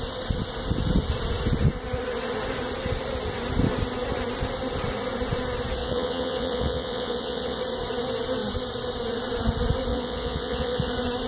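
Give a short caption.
Honeybees buzzing at the entrance of a top-bar hive.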